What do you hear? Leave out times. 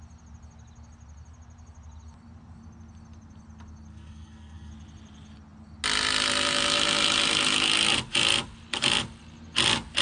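A power drill runs, most likely driving a screw into the wooden top plate.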